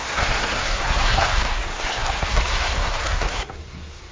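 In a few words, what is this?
lake water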